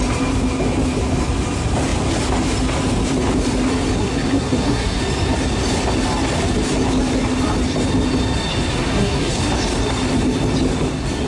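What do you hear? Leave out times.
Frecciarossa high-speed electric trainset moving slowly along the platform track: continuous rolling noise with a steady low electric hum and thin higher whining tones.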